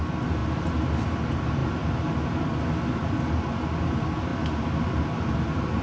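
Steady low mechanical hum and rushing noise, like a fan or motor running, with a few faint clicks of a spatula against the side of a stainless pot as the bisque is stirred.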